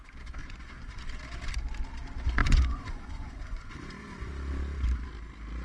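Off-road dirt bike engine running and revving while riding a bumpy forest trail, with a deep rumble throughout, a sharp knock a little under two and a half seconds in and another loud surge near the end.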